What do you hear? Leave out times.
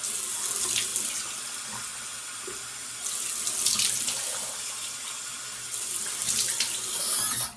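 A bathroom sink tap running while a face is rinsed under it, with a few louder splashes.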